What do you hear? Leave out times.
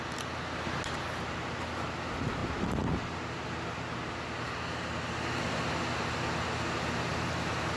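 Handling noise from a phone camera being carried around and set in place.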